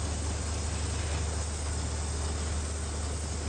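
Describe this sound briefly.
Water jet from a pressure-washer hose spraying the outside of a railway carriage and its windows: a steady hiss over a constant low hum.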